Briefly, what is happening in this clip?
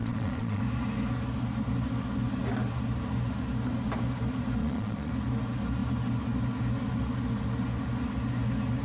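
Steady low mechanical hum of a kitchen appliance running.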